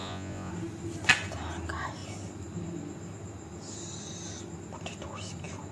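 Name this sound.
ice cube tray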